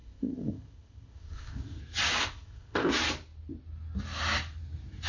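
An 8-inch drywall knife scraping loading joint compound across drywall in about four short strokes, roughly a second apart, starting about two seconds in.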